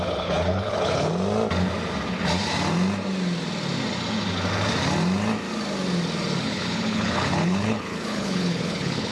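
2002 Chevy Silverado 2500 HD's 6.6-litre Duramax turbo-diesel V8, heard at the tailpipe through its stock exhaust, revved hard again and again, its note rising and dropping back each time. It reads about 92 dB at the tailpipe.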